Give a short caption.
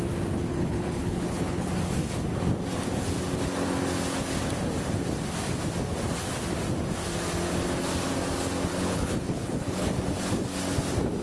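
A motorboat engine running steadily.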